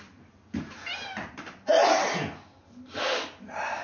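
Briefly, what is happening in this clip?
Domestic cat meowing from loneliness at being left alone.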